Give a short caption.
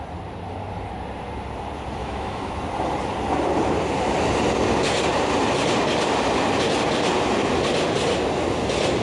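JR East E231 series electric train passing through a station without stopping.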